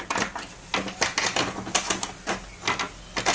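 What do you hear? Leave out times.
Hard plastic clicks and knocks from an Epson L380 printer's paper pickup roller assembly being worked and pressed into its mount by hand: irregular.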